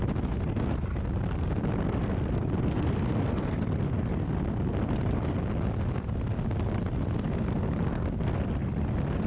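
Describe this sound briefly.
Freefall wind buffeting a skydiver's camera microphone: a loud, unbroken rush of wind noise.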